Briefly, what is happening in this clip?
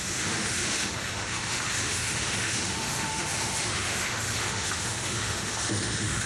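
Water running steadily from a handheld shower sprayer, rinsing shampoo off a dog's coat in a stainless steel grooming tub, the first rinse of a two-wash bath.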